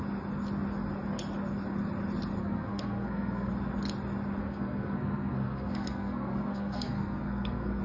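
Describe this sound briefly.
A thin blade scoring lines into a bar of soap: light, crisp ticks and scratches at irregular intervals, over a steady low hum.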